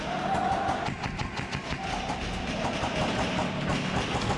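Airsoft gun firing a quick string of about seven sharp shots about a second in, over a steady hum.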